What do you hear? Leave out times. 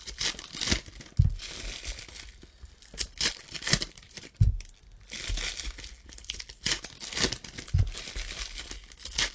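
Foil wrappers of Prizm basketball card packs crinkling and tearing as they are ripped open and handled, with constant crackling and frequent low bumps.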